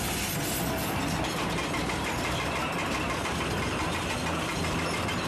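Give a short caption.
Heavy excavator working limestone with a rock-breaking attachment: a steady engine drone under a dense, rapid clatter of steel on rock.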